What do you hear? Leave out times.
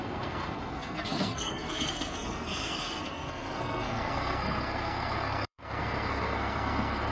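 Narrow-gauge diesel locomotive No. 10 running as it slowly hauls coaches, its engine a steady hum throughout.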